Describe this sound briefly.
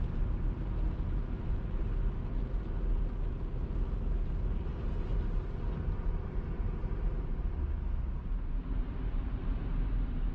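A car driving along at a steady pace: constant road and engine noise with a deep rumble and a faint steady hum.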